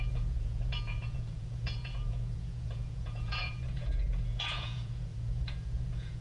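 Weight plates on a pair of plate-loaded dumbbells clinking against each other and their handles as they are lifted and curled: a series of short metallic clinks, about one a second.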